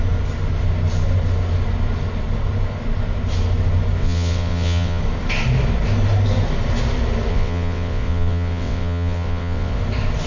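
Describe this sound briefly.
Metal clicks and knocks from a steel almirah's handles, inner locker and doors being worked by hand, over a steady low rumble.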